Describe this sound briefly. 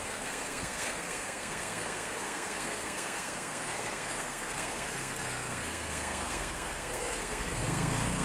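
Steady rain falling on a wet street, an even hiss.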